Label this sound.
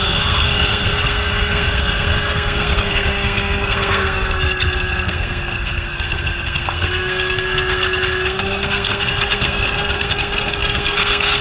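outboard motor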